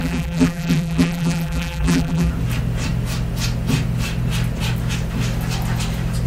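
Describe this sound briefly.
Thickened epoxy paste, mixed to a peanut-butter consistency, being stirred and scraped in a mixing cup.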